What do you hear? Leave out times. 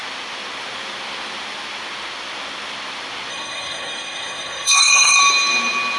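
Altar bell rung during the consecration at Mass.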